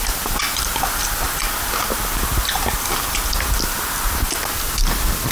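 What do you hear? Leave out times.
Mouth sounds of a person eating fufu with peanut soup by hand: chewing with many short, sharp clicks and smacks.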